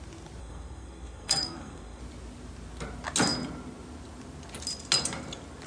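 Metal clinks and jingles from hanging toys in a parakeet cage: about six sharp, short clinks spread irregularly, each with a brief high ring.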